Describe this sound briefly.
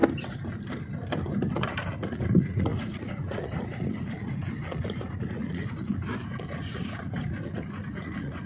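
Wind buffeting the microphone and sea noise around a small open boat, an irregular low rumble that rises and falls, with scattered light knocks from fishing line and fish being handled in the aluminium hull.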